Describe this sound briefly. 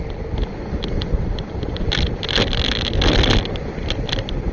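Kite buggy rolling over beach sand: heavy wind buffeting the microphone over a low rumble from the wheels. Scattered clicks and rattles run throughout.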